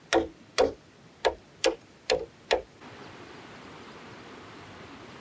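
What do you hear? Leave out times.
Machete chopping into green bamboo poles.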